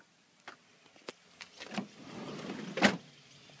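A few soft clicks, then about a second of rising rustle and handling noise with a faint low hum, ending in a single loud thump about three seconds in.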